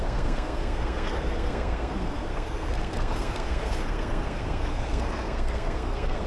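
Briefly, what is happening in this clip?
Seawater washing and lapping among concrete breakwater tetrapods as the tide floods in, a steady wash of noise with a few faint ticks.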